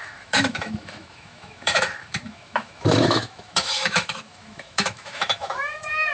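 A metal slotted spoon clinking and scraping against an iron kadai and a steel bowl, in a string of separate clanks, as fried jaggery pitha are lifted out of the oil.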